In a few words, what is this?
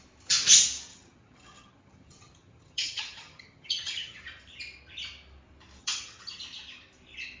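budgie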